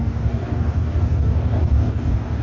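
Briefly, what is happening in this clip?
Inside an Ikarus 435 articulated diesel bus under way.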